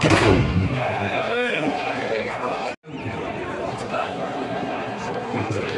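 One loud blast from a line of horsemen's muzzle-loading muskets (moukahla) fired together at the end of a tbourida charge, about a third of half a second in, with a short fading tail. Crowd chatter goes on around it.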